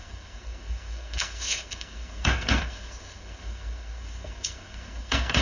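Clear acrylic stamp block knocking lightly as it is set down and pressed onto an envelope, stamping small tulip heads in a row: two pairs of short knocks, with a brief paper rustle before the first.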